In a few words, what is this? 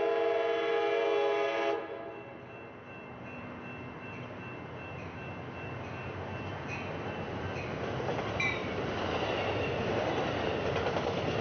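passenger train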